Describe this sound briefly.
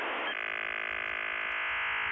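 Dial-up modem handshake over a telephone line: a steady high tone, shifting paired tones and a short burst of stacked chirping tones.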